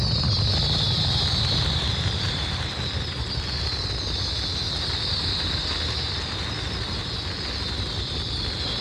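Fireworks finale: a dense, continuous barrage of booms with a steady high hiss over it.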